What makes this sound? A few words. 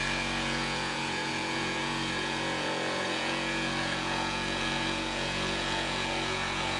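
jigsaw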